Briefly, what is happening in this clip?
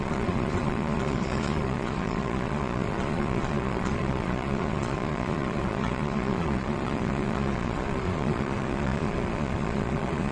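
Unloading machinery on a barge running steadily with a constant hum, over the noise of alluvial sand sliding and pouring down into the opening in the hold.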